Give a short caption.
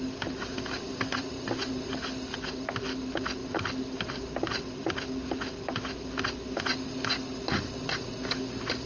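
Stiff plastic-bristled hand brush sweeping rotted-wood debris off an aluminium door threshold.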